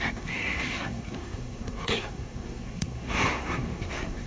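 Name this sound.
cutlery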